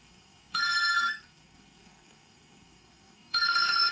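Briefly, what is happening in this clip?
Telephone ringing.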